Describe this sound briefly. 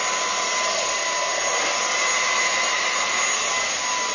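Hair dryer running steadily with a high motor whine, blowing air across wet acrylic paint on a canvas.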